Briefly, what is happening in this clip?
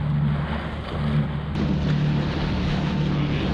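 Yamaha WaveRunner jet skis running across choppy lake water: a steady engine drone that shifts in pitch, with water splashing and wind buffeting the microphone. The sound jumps abruptly a few times.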